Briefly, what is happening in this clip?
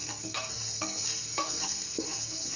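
Chopped chayote, shallots and onion sizzling in oil in a stainless steel pan while being stirred. The utensil scrapes and clicks against the pan at irregular moments over a steady frying hiss.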